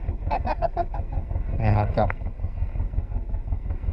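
A fishing boat's engine idling with a steady low, even thudding, and a few short clicks about half a second in.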